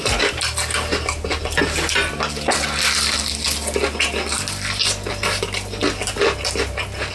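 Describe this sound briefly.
Eating fried chicken, with irregular crunching bites and chewing, gloved fingers handling the pieces and occasional light clinks of dishes. A low steady hum runs underneath. The sound comes through a camera's built-in microphone, not a close-up mic.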